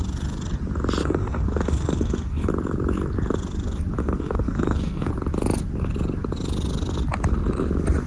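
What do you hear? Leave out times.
Domestic cat purring steadily close up.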